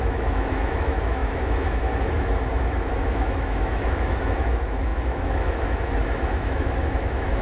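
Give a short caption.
Class 189 (Siemens ES64F4) electric locomotive running, heard from inside the driver's cab: a steady low rumble with a constant hum over it.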